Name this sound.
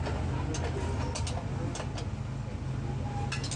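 spanner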